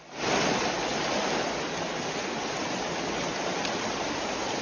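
Fast-flowing floodwater rushing past people wading through it, a steady loud rush of water that cuts in suddenly about half a second in.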